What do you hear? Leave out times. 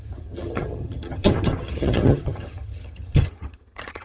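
Rustling and handling noise as things are moved about on a desk.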